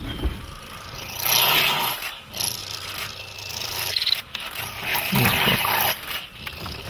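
Spotted hyenas and a honey badger fighting: irregular bursts of growling and snarling, the loudest coming near the end.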